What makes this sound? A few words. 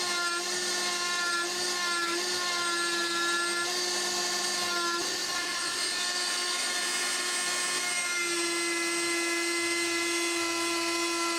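rotary tool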